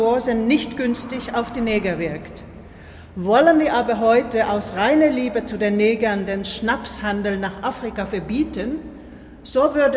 Echos unter der Weltkuppel 07 Garderobe Beförderer
University of Hamburg, Hamburg, Germany, 1 November 2009